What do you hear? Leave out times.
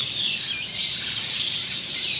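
A crowd of small caged songbirds chirping and twittering all at once in a dense, unbroken, high-pitched chatter.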